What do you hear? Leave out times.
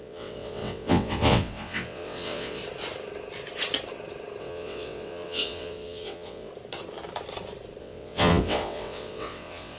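Paper handling as holes are poked through a folded paper signature and its template: light rustles and small clicks.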